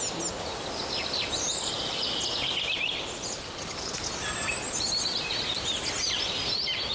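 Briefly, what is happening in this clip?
Many small songbirds singing and calling, short chirps and trills overlapping throughout.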